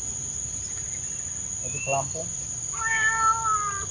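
A cat meowing: a short call about two seconds in and a long, drawn-out meow, falling slightly in pitch, in the last second. Under it is a steady high insect drone.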